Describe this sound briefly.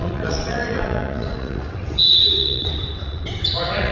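Volleyball rally in a large gym hall, its sound echoing: repeated thuds of the ball being hit and landing, short high squeaks of sneakers on the wooden floor, and players calling out.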